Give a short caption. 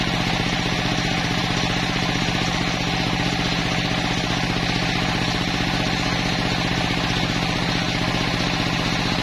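A home-built table circular saw ripping a log lengthwise: the large blade cuts steadily through the wood over the even drone of the motor driving it.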